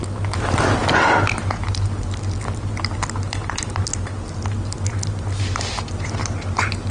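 A baby monkey eating apple and banana slices from a plate: quiet chewing and crunching clicks, with one louder brief sound about a second in.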